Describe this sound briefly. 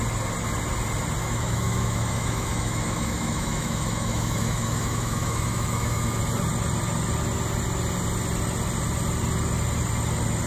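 Homemade cantilever laser engraver with a NEJE 6 W laser module running while it burns into wood.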